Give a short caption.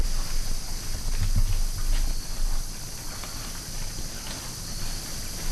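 Wind buffeting the microphone in uneven gusts, over a steady high hiss, with a few faint scattered clicks.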